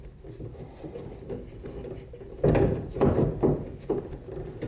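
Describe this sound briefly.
Hand tools working the 10 mm bolts of a truck door's window track into place.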